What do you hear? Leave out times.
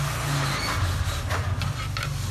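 A cloth rubbing and wiping across the laminated table of a homemade jigsaw in uneven strokes, over a low steady hum.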